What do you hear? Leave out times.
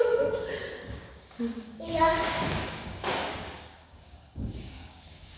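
A small child's high-pitched voice, vocalizing in short bursts without clear words.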